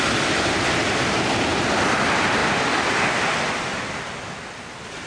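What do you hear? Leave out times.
Ocean surf breaking and washing up a sand beach.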